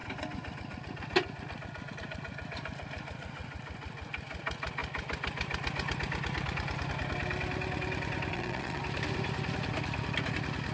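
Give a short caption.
A two-wheel walking tractor's single-cylinder diesel engine runs under load with a fast, even pulse as it drags a disc plough through paddy mud.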